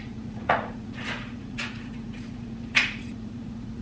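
Three short knocks and clinks of small household objects being picked up and set down, about a second apart, over a steady low hum.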